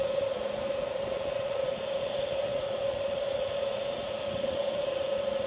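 Airbus A320neo running at idle: a steady jet whine over an even rush of engine noise.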